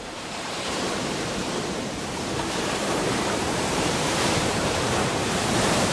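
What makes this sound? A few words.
ocean surf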